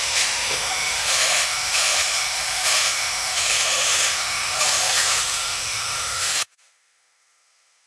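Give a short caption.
Small handheld electric trimmer buzzing steadily while cutting moustache hair, its level wavering as the head is pressed against the lip.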